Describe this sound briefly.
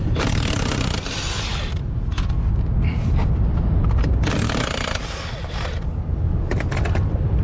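Hand tools working the nuts and collars off a truck's rear axle hub to draw out the half shaft.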